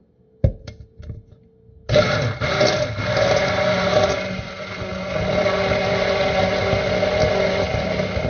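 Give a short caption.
Handheld immersion blender running in its tall plastic beaker, whirring through egg, vinegar, mustard and salt: the first mix of a mayonnaise base before any oil goes in. A single knock comes first.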